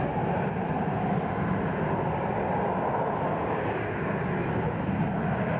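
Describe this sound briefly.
Harrier jump jet's Rolls-Royce Pegasus turbofan, a steady jet roar with a faint whine on top, as the aircraft flies slowly on engine thrust with its gear down.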